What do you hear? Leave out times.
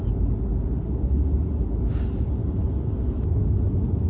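Electric car's air conditioning fan running steadily inside the parked cabin, an even low hum with a faint steady tone.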